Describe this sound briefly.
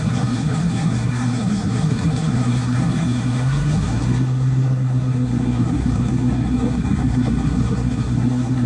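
Volvo Penta stern-drive boat engine running out of the water on a garden-hose feed, its exhaust blowing out through the propeller hub.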